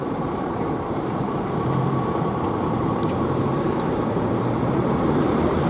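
Engine of a fire service Mercedes-Benz Vito van as it pulls away and drives off, running steadily and getting a little louder about one and a half seconds in.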